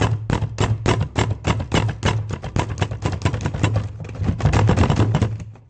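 Manual push-down food chopper worked by hand: its plunger knob is slapped down in a fast, even run of clattering strokes, about four or five a second, as the blades chop the food fine. The strokes stop about five and a half seconds in.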